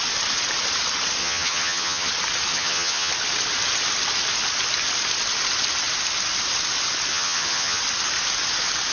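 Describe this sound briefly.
Rainwater runoff rushing down a steep hillside footpath and a small rocky cascade, a steady hiss of flowing water mixed with heavy rain.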